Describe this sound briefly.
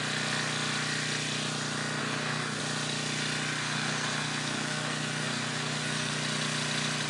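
A powered rope winch running steadily as it hauls a line.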